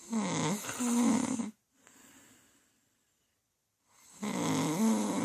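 A woman snoring in her sleep: two long, loud snores about four seconds apart, each with a low buzzing tone that wavers in pitch. A much quieter breath comes between them.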